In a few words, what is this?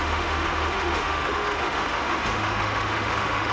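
tractor engine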